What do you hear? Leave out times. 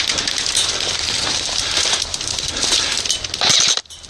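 Airsoft rifles firing rapid full-auto bursts of rattling shots.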